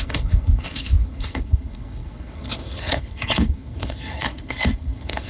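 Topps 2021 Series 1 baseball cards being flipped through one at a time in the hands, each card slid off the stack with a faint, irregular flick and rustle of card stock.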